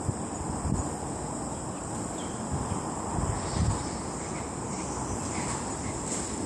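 A steady, high-pitched insect chorus keeps up over a low outdoor hiss, with a couple of short low bumps about one second and three and a half seconds in.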